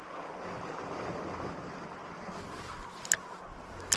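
Steady wind and gentle sea noise on the microphone, broken by two sharp clicks from the angler's gear, a bit over three and about four seconds in.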